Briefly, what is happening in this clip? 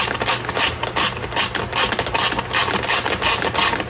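Hand ratchet clicking rapidly as a 10 mm bolt is backed out.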